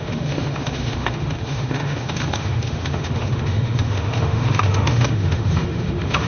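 Dry sand-and-cement chunks crushed and crumbled by hand over a metal bowl: gritty crunching with many small sharp cracks and a patter of falling grit. A steady low rumble runs underneath.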